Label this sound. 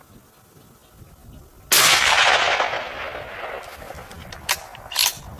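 gunshot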